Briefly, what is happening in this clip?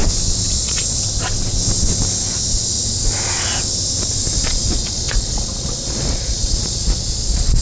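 Steady high chirring of insects outdoors, with a few light clicks and a brief rustle of handling close by.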